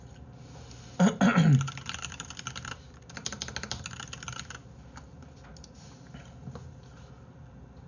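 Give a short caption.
Computer keyboard typing in several short bursts, with scattered single key or mouse clicks between them.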